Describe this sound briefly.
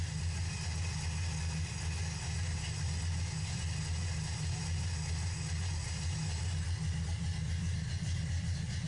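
Cammed Pontiac 400 V8 idling steadily, running on fuel drawn from a newly installed fuel cell.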